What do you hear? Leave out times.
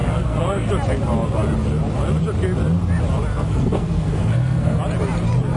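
A pack of banger racing cars' engines running and revving as they race round the track, their pitches rising and falling. People's voices run over them throughout.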